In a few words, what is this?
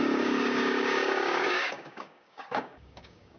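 motor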